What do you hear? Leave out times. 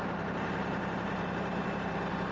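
New Holland compact tractor's diesel engine running steadily as the tractor drives.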